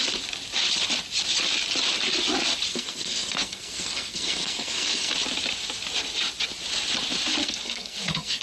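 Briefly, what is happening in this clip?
Handling noise from a metal strongbox: scrapes, knocks and clinks as its lid is forced open and a cloth sack is taken out and handled, over a steady background hiss.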